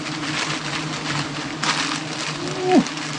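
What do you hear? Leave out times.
Giant honeybees (Apis dorsata) buzzing in a steady drone around their disturbed nest.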